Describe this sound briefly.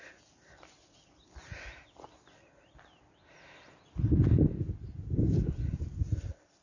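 German Shepherd dog panting and moving about, in short irregular breaths. Three spells of low rumble on the microphone break in.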